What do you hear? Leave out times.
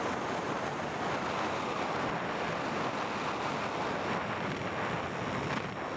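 Steady rush of wind and airflow over the onboard camera microphone of an FPV model aircraft in flight.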